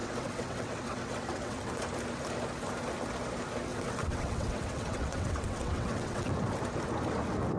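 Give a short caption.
Thunder rumbling over steady rain.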